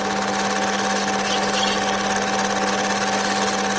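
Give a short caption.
Film projector running steadily: an even mechanical whirr with a constant hum and a higher whine, unchanging throughout.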